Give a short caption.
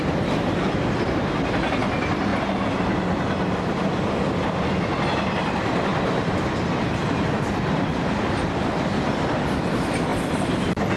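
Conrail trailer-on-flatcar freight train rolling past, a loud steady rumble and rattle of the flatcars' steel wheels on the rails.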